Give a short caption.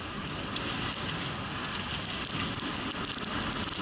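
Continuous rushing noise of skiing downhill: wind rushing over a body-worn camera's microphone together with skis hissing and scraping on groomed snow.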